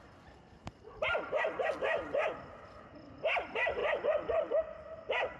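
Stray dogs barking in three bouts of quick repeated barks, perhaps at a dog from another area that has come near.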